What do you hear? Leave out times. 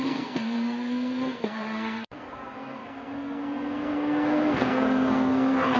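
Peugeot 207 S2000 rally cars' naturally aspirated 2.0-litre four-cylinder engines driven flat out, the revs climbing and dropping repeatedly through gear changes and lifts for corners. Three separate passes cut together, each cut off abruptly.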